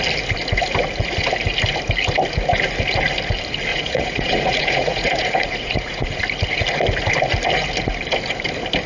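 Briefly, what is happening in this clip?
Continuous water splashing and rushing close by from paddle strokes and a racing canoe's hull moving fast through river water, with many irregular small splashes.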